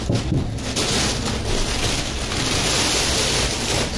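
Thin plastic bag rustling and crinkling as a handheld angle grinder is lifted out of it, with two light knocks about half a second in.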